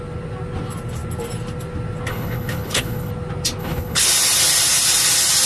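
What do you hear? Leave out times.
A few sharp clicks of controls in the cab of an EF63 electric locomotive.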